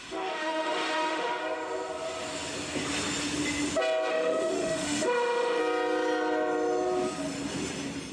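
Locomotive air horn of Pan Am Railways 7552 blowing a chord of several notes in a long sequence of blasts, broken briefly about four and five seconds in. Near the end it drops to a single lower note and fades out.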